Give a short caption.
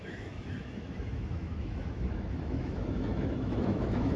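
Train with a multi-axle heavy-load wagon rolling past, its wheels clattering over the rail joints.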